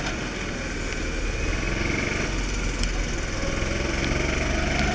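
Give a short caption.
Go-kart engine heard from the driver's seat during a lap, revving up in repeated rising sweeps and dropping back as the kart accelerates and slows for corners.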